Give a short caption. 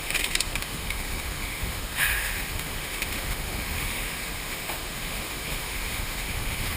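Steady low wind and sea noise on the microphone aboard a sailboat.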